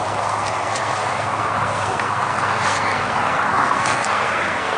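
Small fire of rain-soaked kindling burning in a StoveTec rocket stove: a quiet, steady rush with a few faint crackles.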